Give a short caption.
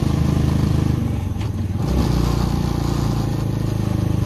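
Small engine of a home-built reverse trike running under way. Its pitch climbs and falls as it accelerates.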